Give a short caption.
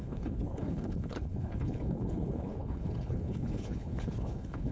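Wind buffeting the microphone on open water: a steady low rumble, with a few light clicks and knocks.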